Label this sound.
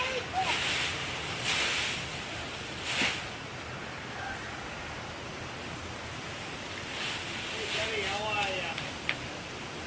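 leaf pile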